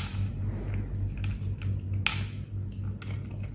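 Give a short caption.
A cat crunching dry kibble.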